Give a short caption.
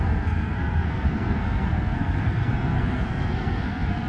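Steady noise of heavy traffic on a major multi-lane avenue, cars and trucks passing in a continuous stream.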